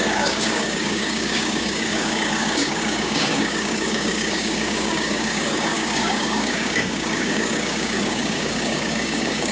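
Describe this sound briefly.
An engine running steadily, a low even drone that holds the whole time, with a few faint ticks over it.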